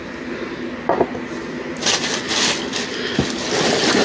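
A single light knock, then paper or packaging rustling and crinkling as items are handled and rummaged through in a box.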